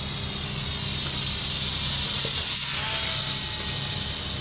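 Small radio-controlled model airplane's motor and propeller buzzing in flight, a high thin whine that swells to a peak about two and a half seconds in and then drops in pitch as it passes by.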